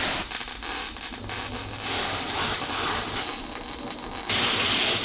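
CO2-shielded MIG welder laying a weld on a steel exhaust converter housing: a dense, steady crackle and hiss that changes in character several times as the runs stop and start.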